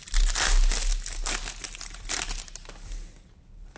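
Foil wrapper of a trading card pack crinkling and tearing as it is ripped open, loudest in the first second and dying away about three seconds in.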